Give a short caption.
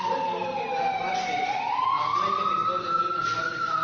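Ambulance siren wailing.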